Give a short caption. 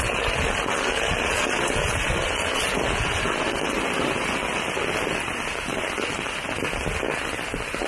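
Heavy rain falling: a dense, steady hiss of rain on surfaces.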